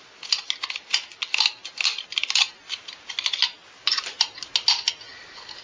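A screwdriver probing inside a stripped-down Husqvarna chainsaw's frame: a run of light, irregular clicks and scrapes of the tool against metal parts.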